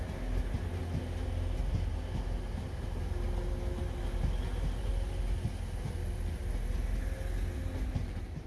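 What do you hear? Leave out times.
Train running with a steady, heavy low rumble, with short faint tones coming and going over it.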